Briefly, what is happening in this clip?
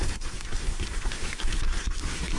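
Wind rumbling on the microphone.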